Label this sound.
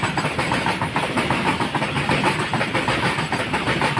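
freight train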